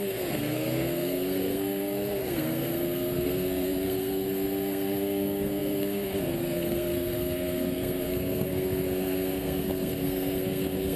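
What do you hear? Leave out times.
Dirt bike engine revving hard as the bike accelerates.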